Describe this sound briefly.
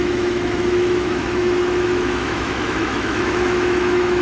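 Rubber-tired feller buncher running with a steady high whine over its diesel rumble.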